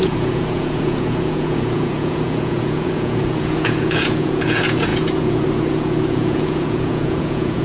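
Steady hum of a kitchen appliance or fan, with two short soft rustles about three and a half and four and a half seconds in.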